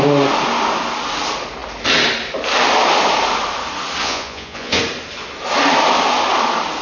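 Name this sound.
plastering trowel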